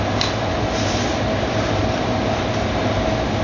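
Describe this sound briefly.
Steady machine hum with a constant thin whine, loud and even, like a fan or air-conditioning unit running. Over it come a handful of light clicks and rustles as small hand tools and bits are packed into a tool pouch.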